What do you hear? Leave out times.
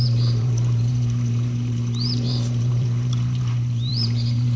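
A steady low machine-like hum runs throughout.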